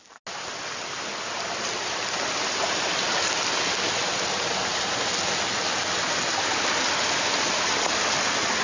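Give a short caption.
A mountain creek cascading over boulders.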